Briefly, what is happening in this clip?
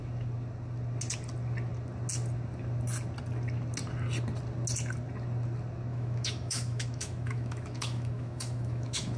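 A person eating close to the microphone: wet mouth clicks and smacks of chewing scattered throughout, with a few short hums of enjoyment.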